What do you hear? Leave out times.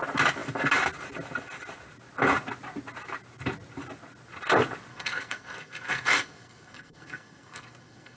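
Silver foil card pouches crinkling and rustling as they are handled and pulled open, in irregular bursts with a few sharper crackles.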